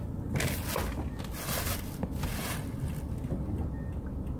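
Low, steady road rumble inside a moving car, with a sharp click about a second in and rustling around it and again shortly after.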